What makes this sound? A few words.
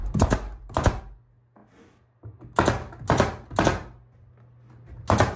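power saw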